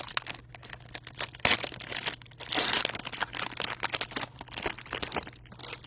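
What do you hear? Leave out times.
Cellophane wrappers of trading-card cello packs being torn open and crinkled by hand.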